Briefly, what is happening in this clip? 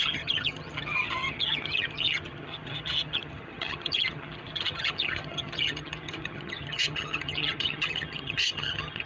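Several budgerigars chirping and chattering in quick, short chirps.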